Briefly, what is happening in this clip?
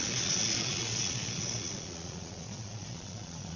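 Steady drone of a running motor-vehicle engine.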